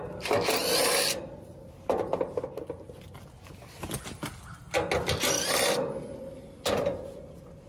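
Cordless drill-driver running in two short spurts of about a second each, backing out the screws that hold the condenser fan motor, with clicks and knocks of metal parts in between.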